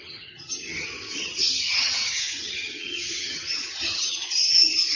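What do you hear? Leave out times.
A flock of small caged birds chirping and twittering in a dense, continuous chatter.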